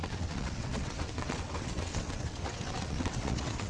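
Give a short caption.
Heavy, constant wind buffeting on the camera microphone, mixed with the rush of water under a slalom windsurf board planing fast over chop.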